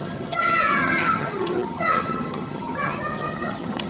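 A child's high-pitched voice calling out, a loud falling cry about half a second in and a shorter one about two seconds in, over the murmur of other voices in the street.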